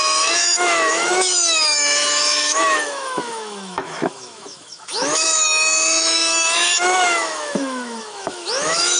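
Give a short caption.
Electric hand planer shaving the face of a hardwood board in about six passes: each time the motor whines up to speed, its pitch sags while the blades cut, and it winds down after the trigger is let go.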